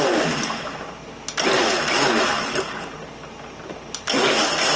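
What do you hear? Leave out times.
A large stick blender (immersion blender) on low, blending lye solution into soap oils in a plastic tub.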